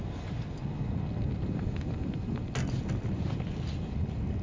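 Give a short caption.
Steady low rumble while riding a chairlift, wind on the microphone mixed with the moving chair, with a few faint clicks.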